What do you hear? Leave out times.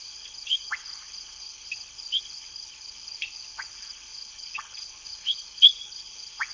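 Night chorus of frogs and insects: a steady high insect trill underneath.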